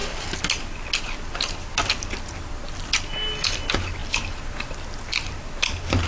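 Close-up eating sounds: chewing with sharp, irregular clicks, a few each second, as spaghetti is forked from a foil takeout tray.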